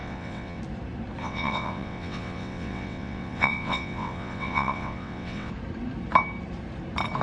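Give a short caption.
Homemade cookies being set one by one into a ceramic bowl: a dozen or so light clinks at irregular intervals, several with a short ring from the bowl.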